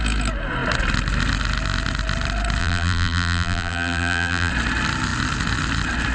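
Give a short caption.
Go-kart engine heard on board.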